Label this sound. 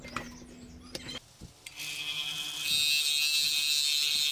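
belt sander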